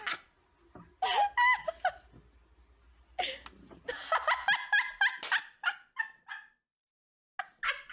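A woman laughing hard in several bouts of quick, repeated pulses, with short pauses between bouts.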